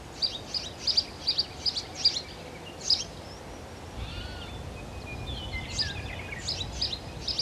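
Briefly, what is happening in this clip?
House sparrows chirping.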